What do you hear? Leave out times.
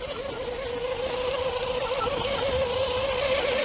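Electric motor and gear drive of a 1/10-scale RC rock crawler whining as it climbs a dirt slope, the pitch wavering with the throttle.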